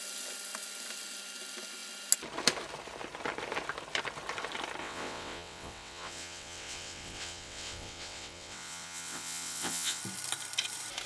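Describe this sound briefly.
Beaten egg with diced ham sizzling in a rectangular nonstick omelette pan, with the scrapes and a few sharp clicks of a fork and spatula as the egg is folded and rolled.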